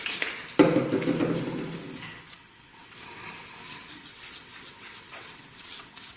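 Short, irregular scratchy rubbing strokes of a pad wiping a fingernail clean. A louder clatter comes about half a second in.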